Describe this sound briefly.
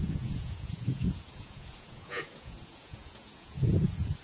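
Insects buzzing steadily at a high pitch, with soft low rumbles a few times.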